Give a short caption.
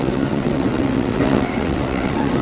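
Diesel railcar running along the line, heard from inside the cab: a steady low rumble of engine and wheels on rail, with a few faint clicks from the track.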